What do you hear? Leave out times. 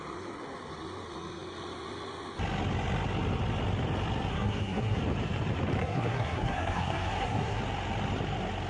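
Heavy diesel engine idling steadily.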